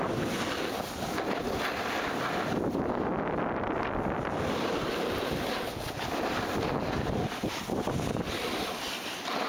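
Wind buffeting the microphone mixed with the steady scrape of edges sliding over packed snow while riding down a groomed slope, easing briefly a few times.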